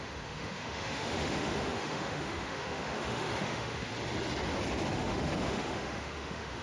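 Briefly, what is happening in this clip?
Small sea waves breaking and washing in along the shore.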